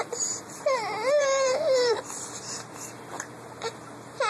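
A baby vocalizing in high-pitched, wavering cries: a short one at the start, a longer one that rises and falls about a second in, and another short one near the end.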